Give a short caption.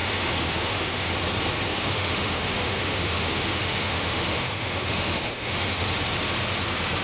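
Belt sanding machine for last making running, its coarse 24-grit, 3-inch sanding belt grinding a wooden shoe last held against the drum: a steady motor whir under a rasping hiss that swells and fades as the wood is pressed on and eased off.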